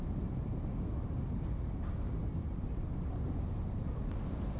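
Steady low rumble of wind buffeting the microphone, with a couple of faint ticks about two and four seconds in.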